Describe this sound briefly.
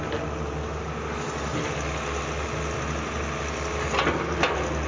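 Caterpillar 320 hydraulic excavator's diesel engine running steadily under digging load, with the bucket scraping and clattering through dry soil in repeated bouts.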